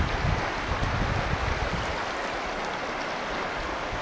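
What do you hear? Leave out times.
Steady rushing of river water.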